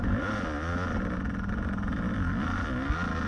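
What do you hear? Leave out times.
Kawasaki KDX 220 two-stroke single-cylinder dirt bike engine heard from on the bike, revving up and down continually as it is ridden over rough trail.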